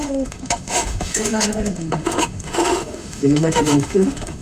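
A utensil scraping and clinking in a chitoi pitha pan, working loose rice cakes that are sticking to it, with irregular sharp knocks and scrapes and some sizzling.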